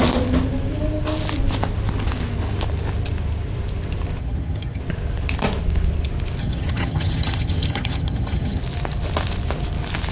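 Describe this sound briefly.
Black plastic parcel wrapping and brown packing tape being cut with a utility knife and torn open by hand, crinkling, with scattered sharp clicks and snaps.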